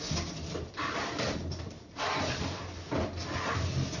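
Flaps of a large cardboard box being lifted and handled, with two sharp knocks a little under two seconds apart and cardboard rustling between them.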